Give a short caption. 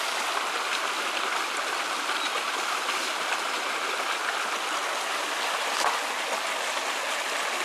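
Steady rushing of a stream's running water, with a few sharp clicks over it.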